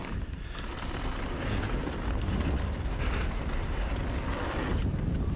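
Mountain bike ridden fast down a dirt jump trail: wind rushing over the action camera's microphone with a heavy low rumble, knobby tyres rolling over packed dirt and loose gravel, and frequent small clicks and rattles from the bike. The noise dips briefly about half a second in.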